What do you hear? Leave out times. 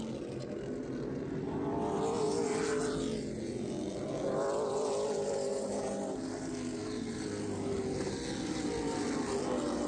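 Race car engines at speed, several cars together.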